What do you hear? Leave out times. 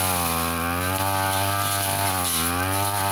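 Yasuka backpack brush cutter's engine running at high revs, its pitch sagging and recovering again and again as the blade bites into dense ferns.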